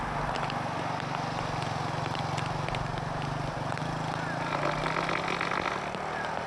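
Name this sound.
engine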